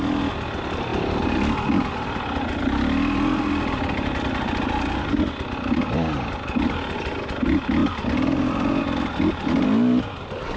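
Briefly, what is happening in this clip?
KTM 300XC two-stroke dirt bike engine revving up and down over and over as the throttle is worked.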